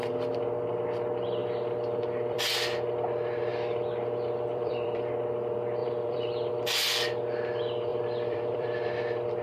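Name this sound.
breathing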